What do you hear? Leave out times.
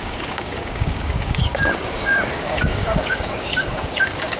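Birds calling in an open meadow.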